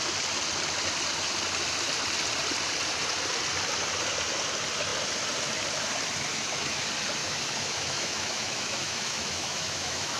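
Creek water running over rocks, a steady, even rush.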